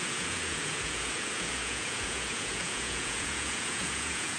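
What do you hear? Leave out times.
Stream water rushing and cascading over rock slabs at a waterfall: a steady, unbroken rushing.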